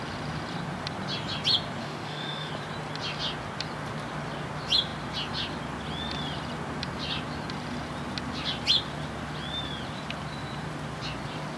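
Male house sparrow chirping: short, sharp chirps in little clusters every second or two, with a softer, arched chirp every few seconds.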